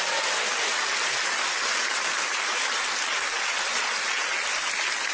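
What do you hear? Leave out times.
Studio audience applauding, starting suddenly and slowly dying away.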